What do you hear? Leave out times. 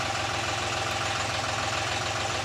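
New John Deere tractor's diesel engine idling steadily.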